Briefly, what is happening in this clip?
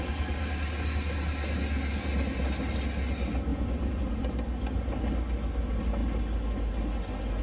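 Diesel locomotive sounds.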